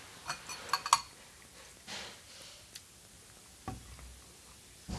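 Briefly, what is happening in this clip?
Hands working over a platter of fried calamari: a lemon wedge squeezed over the pieces.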